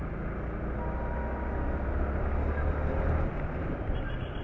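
Motorcycle engine and road noise heard from the rider's own bike moving through traffic: a steady low rumble that swells in the middle.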